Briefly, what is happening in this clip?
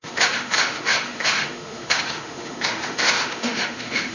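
Lego Technic great-ball-contraption machinery running with a steady motor-and-gear hum, broken by bursts of small plastic Lego balls clattering as they pour out of the tipped wagon and down the modules.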